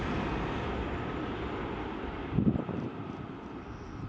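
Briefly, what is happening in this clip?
High-speed electric train passing at speed.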